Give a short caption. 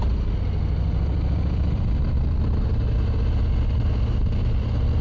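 Harley-Davidson V-twin motorcycle engine running under way, a deep steady rumble.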